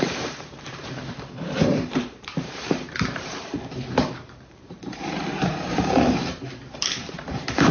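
Cardboard shipping box being opened by hand: scraping and rustling of cardboard and packing tape in irregular bursts, with a few short sharp sounds and one loud sharp crack just before the end as a flap is pulled free.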